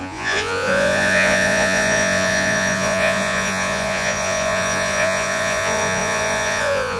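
Absob AB-114 cordless handheld vacuum cleaner switched on: its motor whine rises quickly in pitch as it spins up, runs steadily with a rushing airflow hiss for about six seconds, then winds down in pitch near the end as it is switched off.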